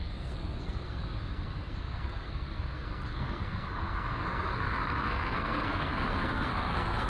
Wenhua Rd., Nangan Township - Next to the reservoir
Next to the reservoir, Traffic Sound, Birdsong, Dogs barking